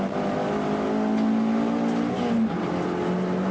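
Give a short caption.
Toyota Starlet EP82 GT Turbo's turbocharged 1.3-litre four-cylinder engine heard from inside the cabin at race pace, its pitch climbing under full throttle and dropping again on each lift and gear change, over and over around the lap. A faint high whistle rises on several of the pulls as the turbocharger spools.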